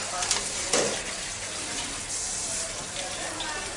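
Steady hiss of a busy food-stall counter, with a sharp knock at the start and another about a second in, and voices in the background.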